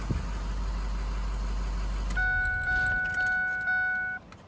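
Ford 6.0 Powerstroke V8 turbo-diesel idling, then shut off with the key: the low rumble dies about halfway through. A dashboard warning chime then dings about twice a second for two seconds and stops.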